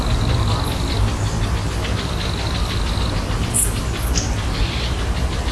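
Summer meadow ambience: insects chirring in pulsed runs at a steady high pitch, with a few short, very high bird chirps, the loudest a little past halfway.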